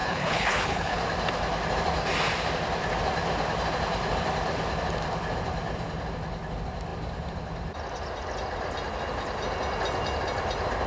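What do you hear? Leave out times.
Train rolling along the track with a steady rumble and clatter of wheels on rail.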